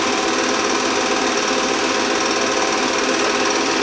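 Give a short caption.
8 mm film projector running, its motor and film-advance mechanism clattering steadily at an even pace.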